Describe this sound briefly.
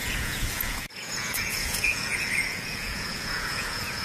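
Crows cawing and other birds chirping over a low rumble.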